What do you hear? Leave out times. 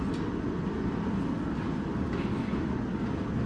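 Steady rushing noise of a propane gas forge burning, with a few light metal clinks.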